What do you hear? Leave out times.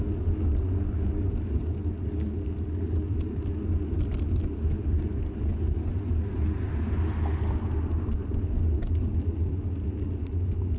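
Steady low wind rumble on an action camera's microphone as it moves with a bicycle.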